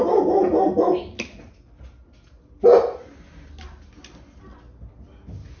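A dog barking: a run of barks over the first second or so, then a single bark about three seconds in.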